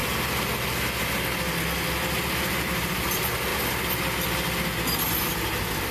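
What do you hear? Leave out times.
Diesel engine of heavy earthmoving machinery running steadily.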